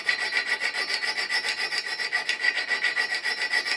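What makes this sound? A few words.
file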